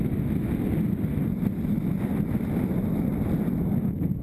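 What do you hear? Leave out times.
Wind rushing over the microphone of a camera on a kite buggy speeding across beach sand.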